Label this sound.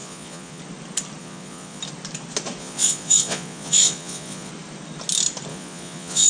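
ratchet wrench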